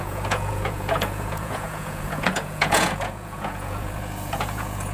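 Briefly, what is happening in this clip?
JCB 3DX backhoe loader's diesel engine running steadily. Over it come a series of sharp knocks and clanks as the backhoe arm and bucket dig into the soil.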